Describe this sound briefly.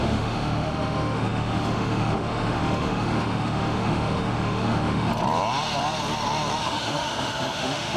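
New Holland L225 skid steer loader's diesel engine running hard under load as it pulls a tree stump.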